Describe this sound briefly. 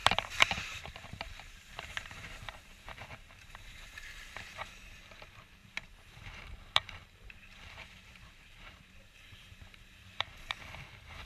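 Alpine skis scraping and hissing over packed snow on a downhill run, with a grainy crackle from the edges.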